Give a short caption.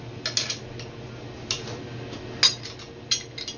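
Steel hand tools clinking and knocking against a turbocharger as a wrench is worked on its brass oil-line fitting: about ten sharp metallic clinks at uneven intervals.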